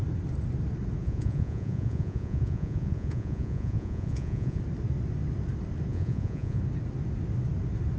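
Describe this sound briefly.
Steady low rumble of engine and airflow noise inside the cabin of an Airbus A330-300 airliner descending on its landing approach, with a few faint clicks.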